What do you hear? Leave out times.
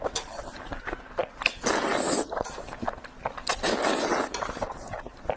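Close-up loud wet slurping as sauce-coated noodles are sucked into the mouth, in several long pulls with smacking clicks between them.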